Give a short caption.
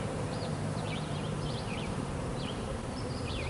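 Honey bees buzzing steadily around an open hive while a brood frame is handled.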